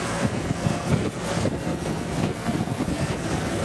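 Riding lawnmower engine running steadily as it tows a trailer down a paved road, with wind buffeting the microphone.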